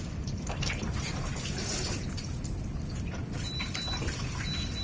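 Water running from a tap into a sink during washing up, a steady splashing with a few faint clinks.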